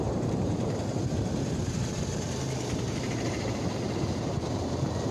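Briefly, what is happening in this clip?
Motorcycle engine running steadily at road speed, with wind rush over the microphone.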